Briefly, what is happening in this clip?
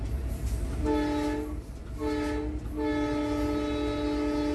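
Diesel locomotive air horn heard from inside the cab of an EMD WDP4 (GT46PAC) running at speed. It gives two short blasts.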